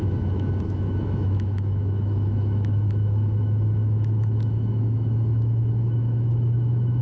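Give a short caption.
Loud, steady rumble of an airliner's engines and rolling on the ground, heard from inside the cabin.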